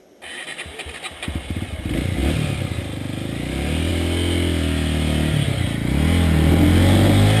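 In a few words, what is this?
motorcycle engine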